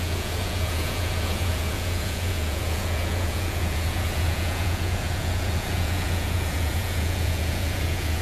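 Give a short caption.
Mercedes-Benz Actros 1843 truck's V6 diesel engine idling with a steady low hum.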